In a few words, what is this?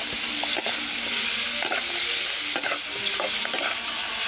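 stir-frying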